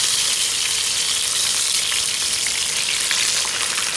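Marinated milkfish (bangus) frying in hot oil in a pan: a steady sizzle with fine, rapid crackling.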